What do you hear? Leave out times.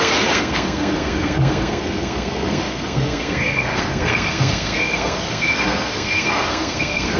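Factory floor noise.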